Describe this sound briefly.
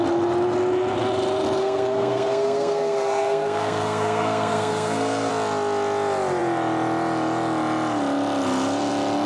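Super stock gas pulling truck's engine at full throttle dragging a weight-transfer sled.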